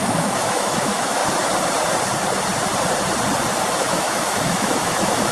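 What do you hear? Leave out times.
Glacier meltwater pouring off the ice and rushing over rocks: a steady rush of water.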